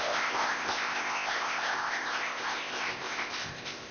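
Crowd applauding steadily, then dying away near the end.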